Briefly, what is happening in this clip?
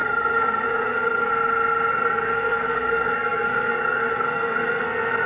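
Electric motor of an underwater scooter (diver propulsion vehicle) running with a steady whine.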